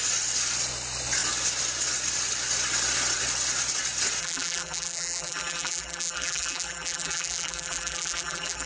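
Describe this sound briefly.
Excavator-mounted twin-drum cutter grinding into a concrete wall, a steady harsh scraping over the constant drone of the excavator's engine and hydraulics.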